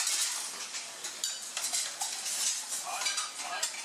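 Busy restaurant-kitchen clatter: metal pots, pans and utensils clinking and scraping on a stainless-steel line, with several sharp clinks.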